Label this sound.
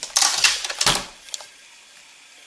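clatter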